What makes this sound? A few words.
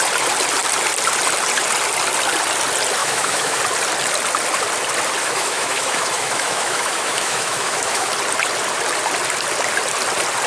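stream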